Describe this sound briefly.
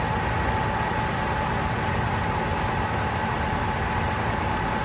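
Heavy diesel vacuum truck running steadily with its hydraulic boom being raised and swung out, with a steady hum carrying a few fixed tones.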